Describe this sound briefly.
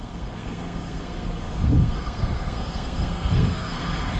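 Twin-engine jet airliners taxiing with their engines at low power: a steady jet rumble and hiss with a faint even whine, broken by three brief drop-outs to silence.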